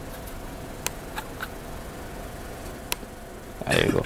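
Steady low room rumble with a few sharp laptop clicks about two seconds apart, and a louder thump at the very end.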